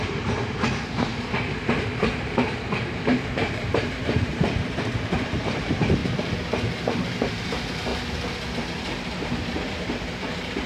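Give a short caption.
Passenger train carriage running along the track, heard from inside a sleeper compartment: a steady rumble with frequent clattering knocks from the wheels on the rails.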